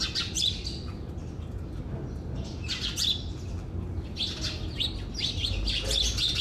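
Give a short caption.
Birds chirping.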